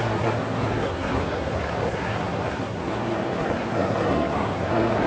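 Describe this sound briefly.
Bandit whole tree chippers running under load, a loud steady drone of the diesel engine and cutter drum as whole trees are fed through. The drone shifts a little as the scene changes from one machine to the next.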